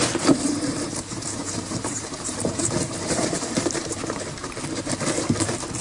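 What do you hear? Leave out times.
Guinea pigs chewing pieces of cucumber and shuffling through wood-shavings bedding: a steady run of small crunching and rustling clicks.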